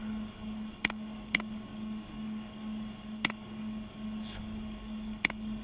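Computer mouse clicking four times, short sharp clicks spaced irregularly, over a faint steady hum.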